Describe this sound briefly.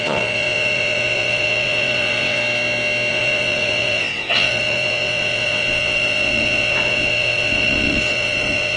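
Electric hydraulic pump unit of a Central Hydraulics 6000 lb scissor lift running as it raises the lift.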